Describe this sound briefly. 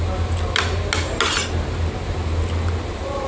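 Metal spoon and fork clinking and scraping against a plate while eating rice, in sharp irregular clicks over a steady low hum.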